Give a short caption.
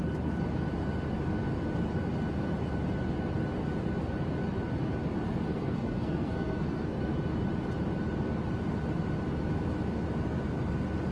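Boeing 737-800's CFM56 jet engines running steadily, heard from inside the passenger cabin as a constant low rumble with a faint high whine on top.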